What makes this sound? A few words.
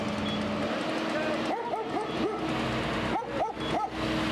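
dog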